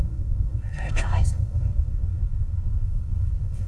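A short whisper about a second in, over a steady low rumble.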